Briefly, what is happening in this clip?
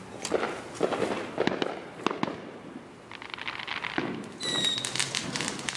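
Fireworks going off.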